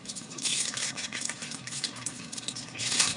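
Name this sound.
foil wrapper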